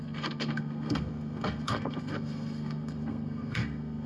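Sharp clicks and taps of a screwdriver and tools at the wiring terminals of a Victron MultiPlus inverter/charger, about four strong clicks and several lighter ones, irregularly spaced, over a steady low hum.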